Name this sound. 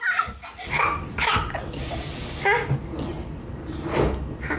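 laughter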